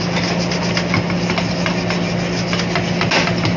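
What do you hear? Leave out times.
Toothbrush bristles scrubbing the surface of a DVR circuit board: steady dry brushing over a constant low hum. A few short clicks.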